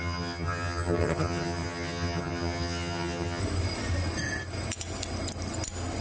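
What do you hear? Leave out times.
Metal lathe running with a steady hum while its tool cuts a metal shaft, with scraping and scattered clicks.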